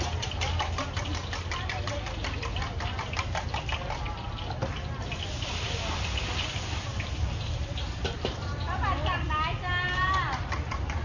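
Gas wok burner running with a steady low roar, with sharp metal clinks from a steel cup and ladle working over the wok. A short hiss comes about five seconds in.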